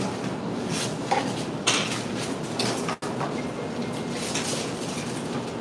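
Thin paper sheets rustling and crinkling as they are handled and laid on a glass-topped table. There are a few sharper rustles, about a second and two seconds in, then again near three and four and a half seconds.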